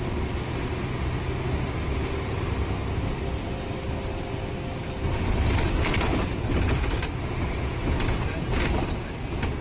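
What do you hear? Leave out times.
Volvo B10BLE bus's rear-mounted six-cylinder diesel engine pulling hard uphill, heard from inside the saloon.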